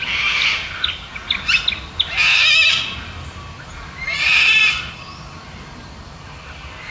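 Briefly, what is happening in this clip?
White-winged choughs calling: harsh, rasping calls.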